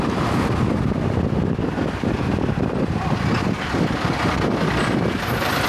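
Engine of a Diablo Rojo chicken bus, a painted converted school bus, running as it turns the corner and passes close by, over street traffic noise.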